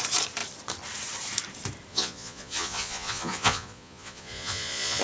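Paper and plastic binder sleeves rustling, with scattered clicks and taps as a sheet is taken out of a ring binder and pressed flat on a wooden table. The rustle is strongest at the start and again near the end.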